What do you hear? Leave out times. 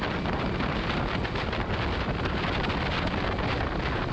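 Heavy wind buffeting the microphone over a steady low rumble, without a break.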